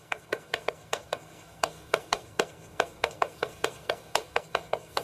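Chalk tapping and scraping on a chalkboard as characters are handwritten: a rapid, irregular run of sharp clicks, about five a second.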